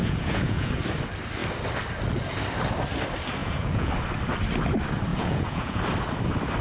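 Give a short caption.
Wind buffeting a kiteboarder's camera microphone, with water rushing and slapping under the board as it rides across choppy lake water.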